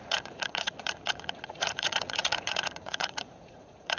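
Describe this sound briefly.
Mountain bike rattling and clattering in irregular bursts as it rides fast over a rough trail, over a steady rush of tyre and wind noise.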